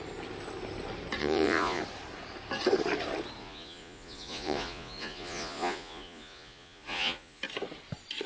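A metal ladle stirring chopped vegetables in an aluminium pot, with short sharp scrapes and knocks against the metal. Two louder calls stand out about one and a half and two and a half seconds in.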